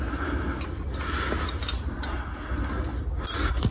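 Steel sawmill parts being handled: low-level knocking and shuffling, with one sharp metal clink about three and a half seconds in.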